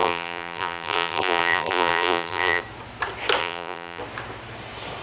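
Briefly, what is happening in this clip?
Cordless drill driving a bolt into a plastic toboggan base in short bursts of the trigger: a high motor whine with rattling from the bit, which is not seating well in the bolt head.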